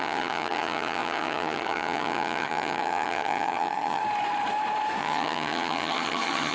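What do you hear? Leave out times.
Corded power drill spinning a roller grain mill, crushing barley as the last of the grain feeds between the rollers: a steady motor whine over a continuous grinding noise.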